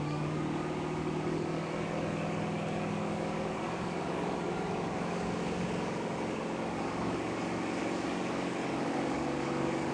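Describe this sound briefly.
Parasail boat's engine running steadily.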